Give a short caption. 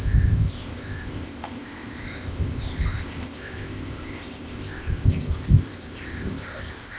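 Outdoor birdsong: birds calling throughout, with repeated caws and short high chirps. Underneath is a low rumble that swells and fades, with a few louder peaks.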